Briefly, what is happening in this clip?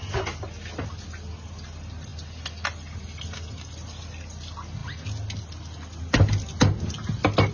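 Tap water running and splashing onto a cutting board and a fish being rinsed and cleaned by hand, over a steady low hum.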